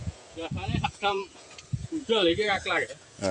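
Brief, indistinct talk from a person's voice in short bursts, with a few low thuds early on.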